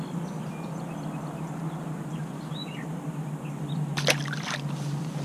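A bass dropped back into the lake from a kayak, splashing briefly about two-thirds of the way in, over a faint steady hum of water and hull.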